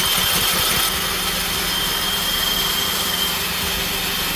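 Corded electric drill whining steadily as it spins a small pressure-washer engine over by the flywheel nut, with uneven low pulses from the engine in the first second, then an even drone. The engine turns but does not start, which the owner puts down to a clogged carburetor since fuel, air and spark are all present.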